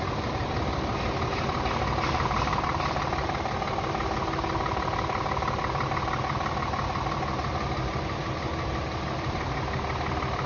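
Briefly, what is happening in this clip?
Scania R truck engine idling steadily.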